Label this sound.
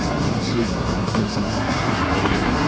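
engine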